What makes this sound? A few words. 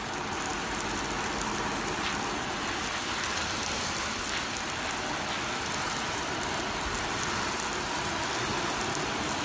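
hose spray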